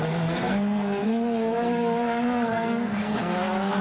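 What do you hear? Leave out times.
Autocross cars' engines revving hard on a dirt track.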